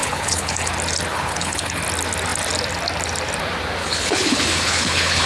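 Milk pouring in a steady stream into a steel mixer-grinder jar of mango pieces and sugar, over a low hum. About four seconds in, a few sharp knocks as the lid is fitted onto the jar.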